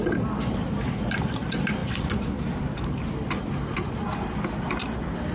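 Light, irregular metal clicks and taps as a screwdriver works at a smart lock's brass cylinder and metal back plate, over a steady low hum.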